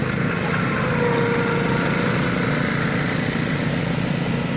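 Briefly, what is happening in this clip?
Small gasoline engine of a Graco LineLazer 3900 line striper and its ride-on unit running steadily while painting parking-lot stripes.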